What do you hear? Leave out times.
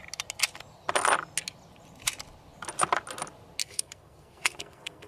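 7.62x45 rifle cartridges being pressed one by one into a Vz.52's 10-round box magazine: a run of sharp metallic clicks.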